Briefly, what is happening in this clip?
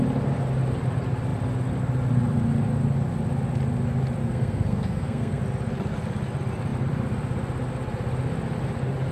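A steady low engine drone that holds about the same pitch and level throughout.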